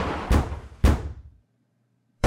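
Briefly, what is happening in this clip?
A run of very loud, sharp bangs, each dying away with a short echo.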